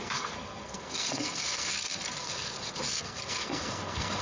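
Spent cardboard firework tubes and cakes being handled during cleanup: a sharp knock about a third of a second in, then stretches of rustling, scraping noise and a few more clacks.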